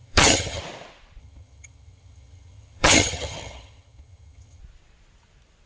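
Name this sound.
pistol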